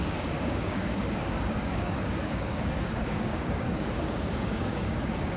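Water rushing over a small concrete dam spillway: a steady, unbroken rush of falling water.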